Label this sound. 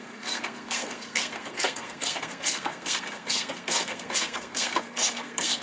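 ratchet wrench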